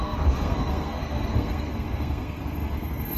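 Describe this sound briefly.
Tram running in on its rails with a low rumble and a faint high steady whine.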